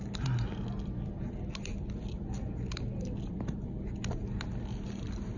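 Steel toenail nippers snipping and crunching through thick, fungus-infected toenail: a handful of short sharp snaps, the loudest a little over one and a half seconds in.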